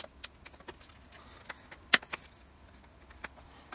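Hands taking the cardboard J-card off a 4K steelbook: light rustling and scattered small clicks and taps against the case, with one sharper click about two seconds in.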